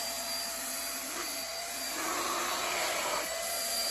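Queen Made corded handheld vacuum cleaner, fitted with its extension tube and floor nozzle, running steadily while pushed over a shag carpet: a constant high motor whine over rushing air. It gets slightly louder about two seconds in as the nozzle moves.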